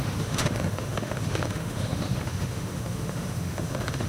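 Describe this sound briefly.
Low, steady rumble of wind on the microphone while a bicycle coasts downhill, with scattered light clicks and rattles.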